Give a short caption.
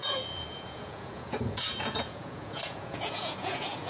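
Metal spoon stirring grated onion sautéing in oil in a frying pan, over a low sizzle.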